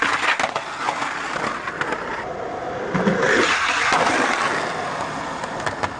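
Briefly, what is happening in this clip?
Skateboard wheels rolling on concrete, with sharp clacks and knocks of the board against the ground. The sound changes abruptly several times as short clips cut from one to the next.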